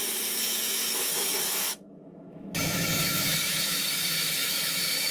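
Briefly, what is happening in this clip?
Steady hiss of compressed air driving a spray gun over small steel brackets.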